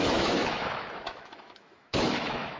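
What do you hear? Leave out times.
Loud, close gunfire from an assault rifle: single shots and short bursts in three clusters, each shot trailing off in a long echo.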